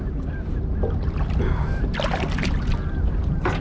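Steady low rumble of open-air ambience on a fishing boat, with a few sharp clicks and knocks about halfway through and again near the end.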